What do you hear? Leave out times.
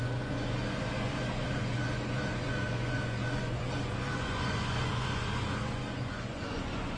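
Valtra N 121 tractor engine running steadily under load while mowing, heard from inside the cab, with the front mower running.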